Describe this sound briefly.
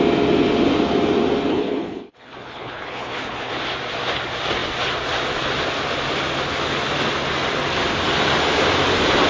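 Mercruiser 4.3-litre V6 stern drive powering a Bayliner 192 runabout on the water, with its wake rushing and wind on the microphone.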